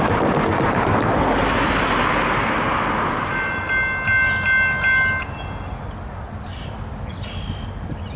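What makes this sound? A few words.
freight train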